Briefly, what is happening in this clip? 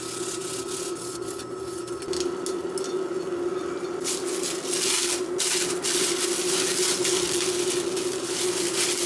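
Garlic grated with a metal rasp grater over a frying pan, a run of quick rasping strokes, over a steady hum.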